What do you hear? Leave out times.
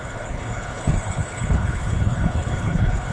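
Alstom WAG12 twin-section electric freight locomotive moving slowly past: a heavy low rumble with a faint steady whine above it.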